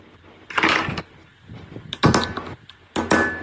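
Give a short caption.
Steel rod or punch set in a hole in a metal cutting machine's motor housing, struck with a hammer: a handful of separate sharp, ringing metal blows.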